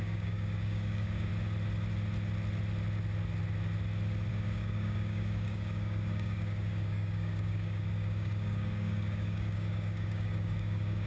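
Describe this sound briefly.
Aero Adventure Aventura II amphibian's engine and propeller running steadily in cruising flight: a low, even drone.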